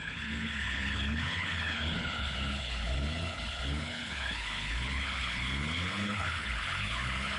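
Off-road 4x4's engine revving up and down about once a second, as if working through rough ground, with a higher whine rising and falling alongside it.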